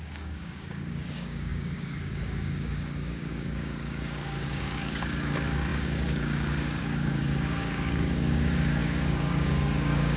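A motor running with a steady low hum, growing gradually louder.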